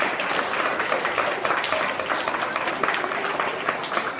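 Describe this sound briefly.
Audience of schoolchildren applauding.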